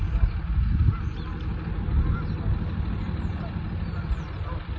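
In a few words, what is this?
sheep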